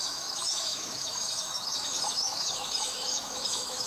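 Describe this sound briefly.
Open-field ambience: many small birds chirping in a continuous, high-pitched chorus, with insects calling underneath.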